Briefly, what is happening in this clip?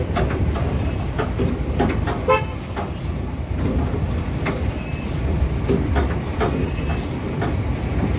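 A vehicle driving over a rough dirt track: a steady engine and road rumble, with frequent knocks and rattles as it jolts over the uneven ground.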